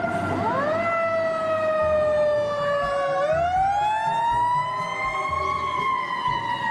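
Fire truck sirens wailing as fire apparatus pull out on an emergency response: two siren tones overlap, one sliding slowly down and then rising again about three seconds in, the other sweeping up about half a second in.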